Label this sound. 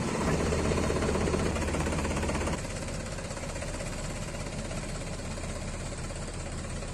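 tractor engine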